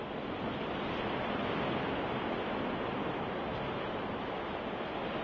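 Swimmers splashing as they kick and stroke away on their backs after a backstroke start: a steady rushing wash of water.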